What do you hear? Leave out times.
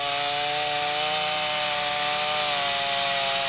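Chainsaw running steadily while cutting into a wooden canoe hull.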